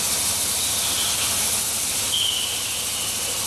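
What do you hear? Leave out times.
Steady hiss of flood coolant spraying and splashing inside a CNC milling machine's enclosure while a face mill takes a light clean-up pass over a metal plate.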